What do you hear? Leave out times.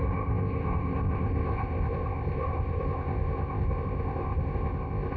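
Steady rumble of wind and road noise on a bicycle-mounted camera during a fast descent at about 40–50 km/h.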